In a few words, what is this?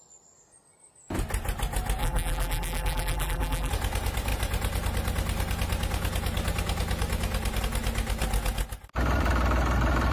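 tractor engine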